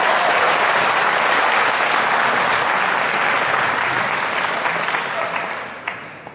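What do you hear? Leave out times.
Audience applauding.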